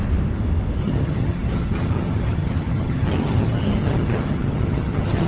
Soundscapes > Urban
Train Passing by in the Train Station
Train passing by while at the platform of Padova railway station
announcement, platform, train, station, field-recording, railway, railway-station